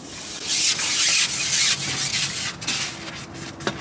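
Carbon fishing pole sliding over a pole roller and through the hands: a rasping rub that comes in uneven surges, with one sharp click near the end.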